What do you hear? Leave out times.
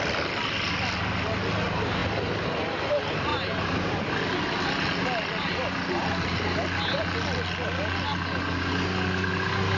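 A compact tractor's engine running steadily at low speed under light load as it creeps through a course.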